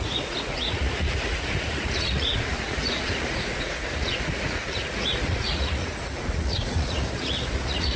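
Small birds chirping in short, high notes again and again over a steady low outdoor rumble.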